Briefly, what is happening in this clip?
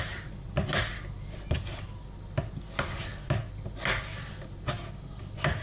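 Kitchen knife chopping a cucumber on a wooden cutting board.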